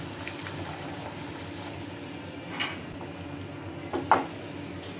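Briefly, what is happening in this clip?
Egg curry masala sizzling in a non-stick frying pan as it is stirred, with a steady hiss and half a dozen sharp knocks of the spatula against the pan.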